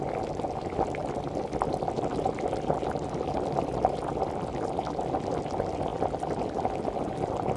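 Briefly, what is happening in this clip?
Coconut-milk stew of banana heart and dried fish simmering in a pan: a faint, steady bubbling with many small pops.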